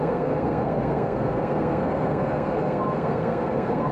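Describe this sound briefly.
Steady rush of airflow over the canopy of an SZD-50 Puchacz glider in flight, heard from inside the cockpit.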